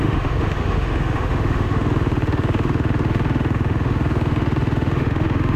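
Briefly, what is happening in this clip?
Off-road motorcycle engine running steadily while being ridden.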